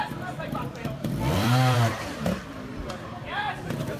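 Trials motorcycle engine revving up and dropping back once, briefly, about a third of the way in, as the rider works the throttle on a steep dirt section. Spectators' voices come before and after it.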